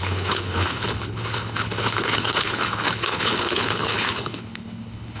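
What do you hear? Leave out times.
Trading cards and their plastic or foil wrapping being handled.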